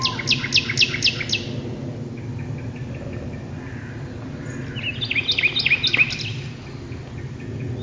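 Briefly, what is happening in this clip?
Nightingale singing.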